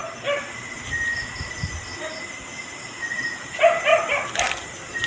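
A poisoned dog giving short, high yelps in two clusters, near the start and again about three and a half seconds in, followed by a few sharp clicks, over a faint steady high tone.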